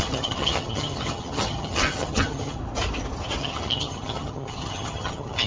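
Lumps of oak lump charcoal clinking and knocking against each other and the metal bowl as they are shifted around by hand, a scattering of irregular light knocks.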